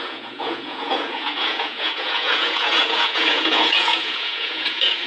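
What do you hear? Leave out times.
A spoon stirring and scraping chicken and spices in a pot over the heat, with a frying sizzle under the strokes.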